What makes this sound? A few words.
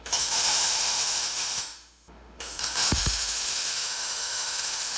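welder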